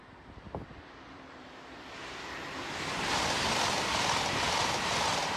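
Dark green passenger train passing close at speed: a rush of wheels on rail and air that builds from about one and a half seconds in, is loudest in the second half, and falls away sharply at the end.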